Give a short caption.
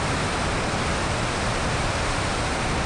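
Freefall wind rushing over a GoPro's microphone during a skydive: a loud, steady rush of air with no let-up.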